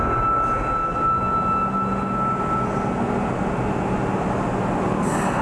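Sapporo subway 9000-series train standing at the station platform just before pulling out, with a steady hum. A high steady tone stops about two and a half seconds in, and a brief hiss comes near the end.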